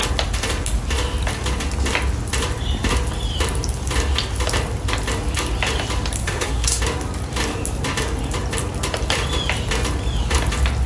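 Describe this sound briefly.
Steady rain falling on a water-filled birdbath and wet paving: a dense, irregular patter of drops splashing into the water.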